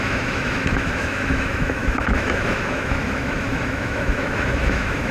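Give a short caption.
Motorcycle engine running at a steady road speed under the rush of wind on a helmet-mounted camera.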